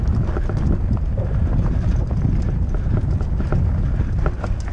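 Wind buffeting the microphone of a GoPro riding on a fat bike going fast down a dirt forest trail, with frequent clicks and knocks as the bike rattles over roots and bumps. The noise drops off for a moment near the end, then comes back.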